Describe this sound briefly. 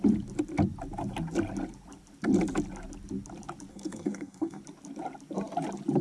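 Water slapping and sloshing against the hull and floats of a small outrigger canoe, uneven in loudness, with many small irregular knocks.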